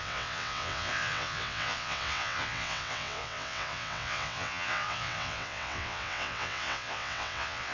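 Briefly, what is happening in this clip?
8 Down Tezgam Express passenger train running at speed, heard from on board: a steady rushing rumble of the moving coaches with a constant scatter of clicks and rattles from the wheels on the track.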